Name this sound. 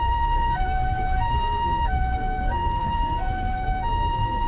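ambulance siren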